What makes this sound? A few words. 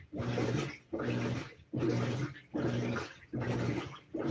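washing machine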